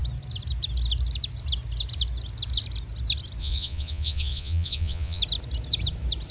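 Baby domestic chicks peeping steadily: a quick stream of short, arched cheeps from several birds overlapping one another.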